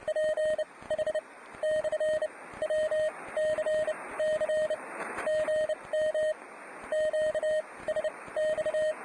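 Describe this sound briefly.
Radio receiver hiss.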